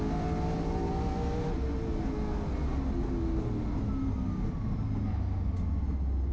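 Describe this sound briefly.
Holden Commodore saloon race car's engine heard from inside the cockpit, loud under hard driving.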